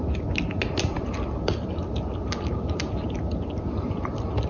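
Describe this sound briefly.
A long-haired Scottish cat crunching dry kibble treats off a hard floor: irregular sharp, faint crunches.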